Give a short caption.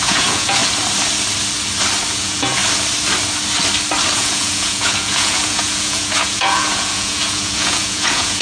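Wooden spoon stirring a large stainless steel pot of sliced onions, with irregular scrapes and knocks of the spoon against the pot over a steady sizzle as the onions cook down in the dry pot without oil.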